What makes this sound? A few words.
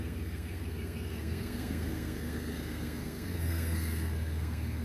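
motor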